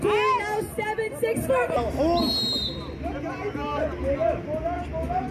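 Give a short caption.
Several people shouting and calling out over one another, voices overlapping throughout, as in spectators and players calling during a water polo game.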